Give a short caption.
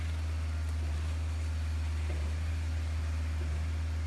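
Concrete pump's engine running steadily, a constant low drone, as concrete is pumped through the hose into the footings.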